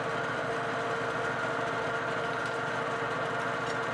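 Central Machinery metal lathe running with a steady whine while a coarse file works the edge of the spinning bolt blank; the file is lifted away near the end.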